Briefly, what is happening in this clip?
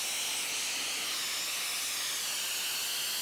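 Wet abrasive blasting nozzle of a TECHNIKOR wet blaster spraying water, compressed air and abrasive onto steel grating: a loud, steady hiss whose tone wavers as the nozzle moves.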